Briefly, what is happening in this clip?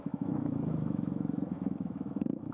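Motorcycle engine ticking over with an even pulsing beat.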